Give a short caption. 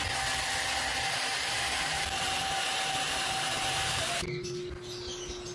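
Battery-powered mini handheld egg whisk running in a raw egg, a steady motor whine with the whisk churning.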